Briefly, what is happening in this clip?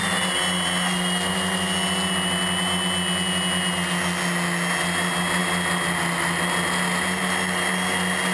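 Rotor Concept HPQ1 quadcopter's motors and propellers running steadily in flight, heard close up from the craft's onboard camera. There is a low hum with higher whines that waver slightly in pitch.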